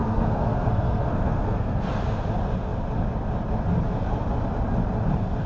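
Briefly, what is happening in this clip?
Railway turntable turning with an electric locomotive on its bridge: a steady low rumble.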